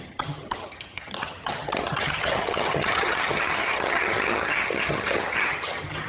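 Audience applauding: a few scattered claps at first, filling in about three seconds in to steady applause, then dying away near the end.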